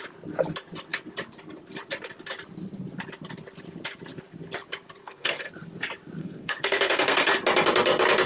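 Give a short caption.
Small metal clicks and taps as hair-pin cotter pins are worked into the screws joining a gas grill's metal cross member to its stainless burner tubes.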